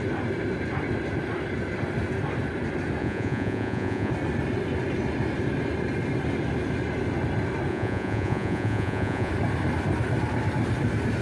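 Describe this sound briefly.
Heavy freight train of open-top gondola wagons rolling past, its steel wheels clattering and rumbling on the rails in a loud, steady noise.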